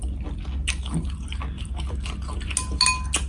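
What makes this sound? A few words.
eating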